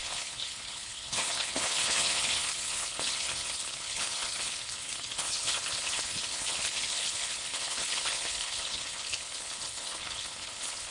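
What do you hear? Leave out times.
Sliced onions sizzling and crackling as they fry in hot oil in a metal wok.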